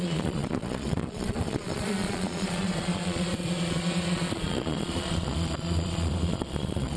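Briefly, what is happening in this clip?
DJI Phantom quadcopter's motors and propellers whirring loud and close, heard from the camera carried on the drone.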